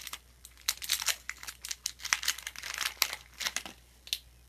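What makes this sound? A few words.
card pack wrapper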